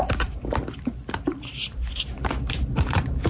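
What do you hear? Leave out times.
Serama bantam roosters pecking at napa cabbage: irregular crisp clicks of beaks snapping and tearing at the leaves.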